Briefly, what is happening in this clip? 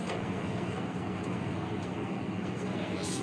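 V8 engines of two drag-racing Mustangs, one a turbocharged LSX and one a nitrous Coyote 5.0, running steadily at the starting line before the launch.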